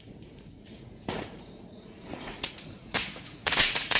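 Diwali firework rocket lit and flying off, giving spurts of whooshing, hissing noise that grow louder and more frequent in the last second or so.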